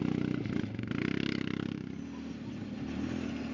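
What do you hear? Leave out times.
Quad bike (ATV) engines revving on a rough dirt trail, the pitch rising and falling repeatedly as the throttle opens and closes.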